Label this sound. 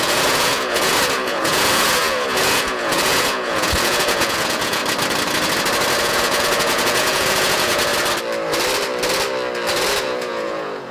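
motorcycle engine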